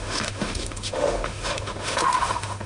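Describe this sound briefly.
Multimeter test probes and their leads being handled.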